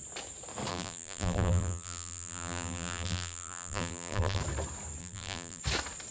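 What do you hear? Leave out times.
A plastic kayak being wrestled up off a gravel lot single-handed: irregular dull thumps and scrapes of the hull being heaved and set down, with shuffling footsteps on gravel. A steady high insect buzz runs underneath.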